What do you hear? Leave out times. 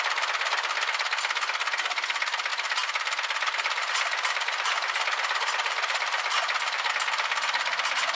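A McCormick Farmall M tractor's four-cylinder engine idling steadily, with a rapid, even clatter.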